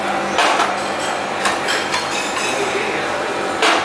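A flat turner knocking and clattering against a small frying pan as a dosa is lifted and turned, with two sharp knocks, one about half a second in and one near the end, and lighter taps between. A steady hum runs underneath.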